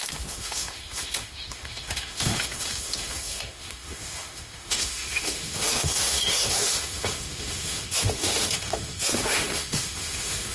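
Irregular rustling of leaves and undergrowth with scattered sharp snaps and clicks, the loudest cracks a few seconds apart.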